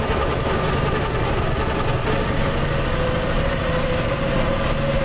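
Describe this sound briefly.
Floodwater rushing over the track bed of a railway tunnel, a loud steady noise.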